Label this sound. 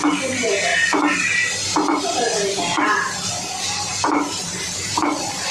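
spatula stirring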